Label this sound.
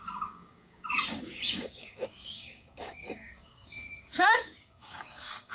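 bird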